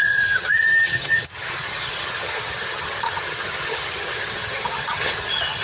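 A person whistling a few long, nearly level notes, cut off about a second in. Then quiet outdoor background with a few faint, short bird chirps.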